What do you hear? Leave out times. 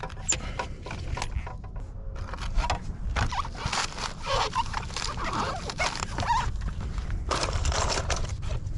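Handling and scraping while sealant goes onto roof flashing.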